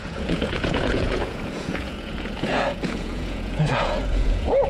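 Commencal Meta AM mountain bike rattling as it rolls over a rough dirt and cobble path, with a steady low wind rumble on the microphone. A brief squeak comes near the end.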